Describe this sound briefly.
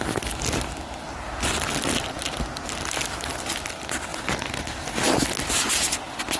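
Footsteps across a grass lawn, with irregular crinkling rustles and clicks.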